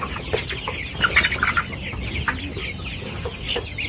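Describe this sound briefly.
A flock of 60-day-old Sonali chickens calling, many short high-pitched calls overlapping one another.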